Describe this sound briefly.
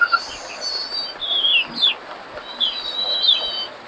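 Small birds calling and chirping repeatedly: short high whistles and sliding chirps that come and go throughout, with a few sharp close clicks of chewing and lip-smacking.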